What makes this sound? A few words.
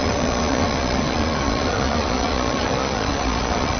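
printing machine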